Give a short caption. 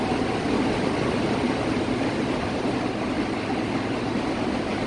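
Hurricane wind and heavy rain making a loud, steady rushing noise, swelling briefly a couple of times in gusts.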